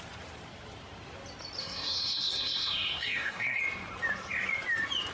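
A songbird singing: a fast run of repeated notes falling in pitch about a second in, then a few warbled notes near the end.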